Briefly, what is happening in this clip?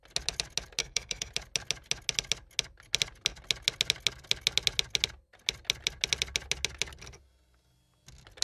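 Typewriter being typed on quickly.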